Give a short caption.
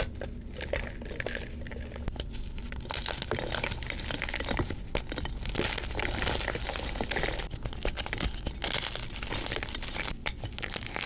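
Blocks of plain 2POOD gym chalk crushed and crumbled by hand in a bowl: continuous crunchy, dry crumbling, with frequent sharp snaps as chunks break apart and a few louder cracks along the way.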